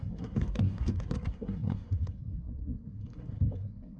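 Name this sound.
kayak knocks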